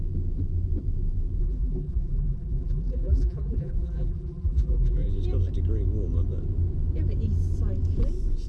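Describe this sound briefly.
Steady low rumble of a car driving along a road, its engine and tyre noise heard from inside the cabin.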